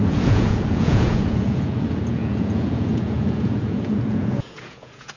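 Vehicle engine and road noise, a loud steady rumble with brief rises in pitch, stopping abruptly about four and a half seconds in.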